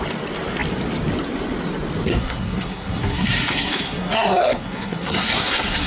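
Water lapping and splashing around kayaks on open water, with a sharp knock about two seconds in and a brief wavering cry about four and a half seconds in.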